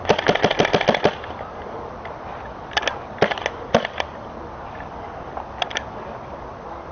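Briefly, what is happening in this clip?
Paintball markers firing during a game: sharp pops, singly and in pairs.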